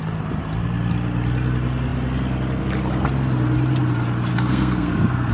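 An engine running steadily nearby, its pitch stepping up a little about half a second in and then holding, with a few faint clicks over it.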